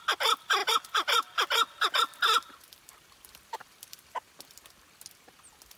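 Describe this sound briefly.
Chukar partridge calling.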